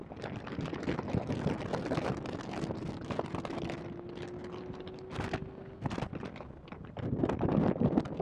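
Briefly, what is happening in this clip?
Porsche 991.2 GT3 at speed on track, heard through a badly placed in-car microphone: dense crackling and knocking noise dominates, which the driver puts down to poor mic placement. Under it the 4.0-litre flat-six's tone is faint, climbing slowly in pitch and breaking off and returning several times.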